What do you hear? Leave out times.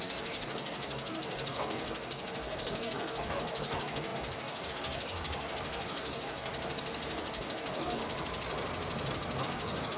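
A 1966 DOALL 2613-2 vertical band saw running with no cut, in the low range of its transmission. Its motor, speed drive and blade make a steady mechanical whir and rattle.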